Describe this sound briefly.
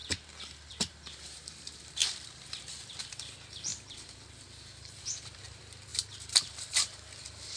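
Dry bamboo leaves rustling, with scattered sharp knocks and snaps as freshly dug bamboo shoots are handled and stacked.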